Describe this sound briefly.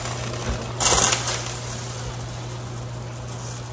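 Boiling water bubbling in a blanching pot and spilling back through the holes of its perforated basket as the basket is lifted by its handles.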